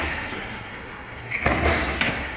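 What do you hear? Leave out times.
Boxing sparring: gloved punches landing on gloves and headguards as sharp slaps and thuds at irregular intervals.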